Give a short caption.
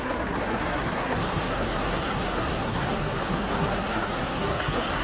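Steady rushing of a waterfall and rapids cascading over rocks.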